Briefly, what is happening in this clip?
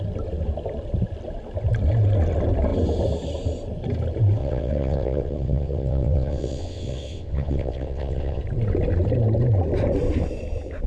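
Scuba diver breathing through a regulator underwater.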